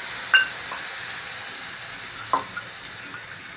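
Mustard oil with ajwain seeds sizzling in a hot kadhai, fading slightly over the few seconds, with four sharp metal clinks.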